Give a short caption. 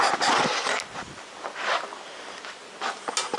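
Handling noise of a camera being picked up and moved.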